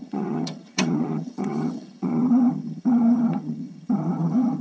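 Jamming signal coming through a CB radio's speaker: a harsh, growl-like sound keyed in repeated bursts, about seven of them, the early ones half a second long and the later ones nearly a second. Two sharp clicks come about a second in.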